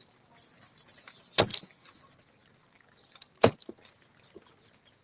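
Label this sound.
knock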